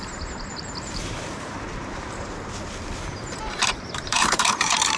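A gull calling from the sea cliffs: a run of quick, harsh repeated notes near the end, with a shorter call just at the start.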